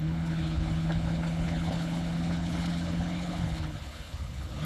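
First-generation Honda Ridgeline's 3.5-litre V6 running hard at steady revs as the truck drives through a mud patch. The engine note drops away about four seconds in, briefly comes back near the end, then cuts off.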